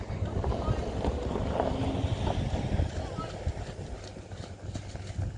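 Wind buffeting the microphone, a steady low rumble, with faint indistinct voices in the distance.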